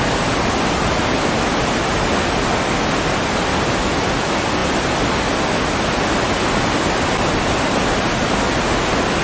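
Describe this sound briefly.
Steady rushing water, an even, unbroken hiss that does not change.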